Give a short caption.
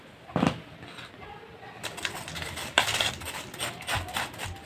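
Scattered handling noises: short rustles and clicks.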